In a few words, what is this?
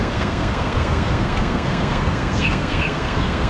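outdoor ambience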